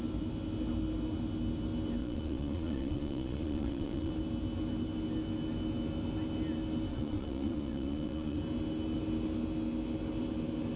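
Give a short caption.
Boeing 737's turbofan engines running at climb power, heard inside the cabin: a steady rumble with several constant droning tones.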